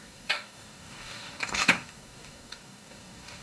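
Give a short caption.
Motorcycle roller chain (EK 530 drag-race chain, greased) clinking as it is handled and let drop: a few scattered metallic clicks.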